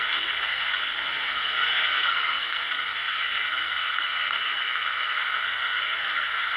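Motorcycle riding noise as picked up by a camera mounted on the bike: steady wind and road hiss with a faint wavering whine, easing off a little as the bike slows for red lights. Two small clicks about four seconds in.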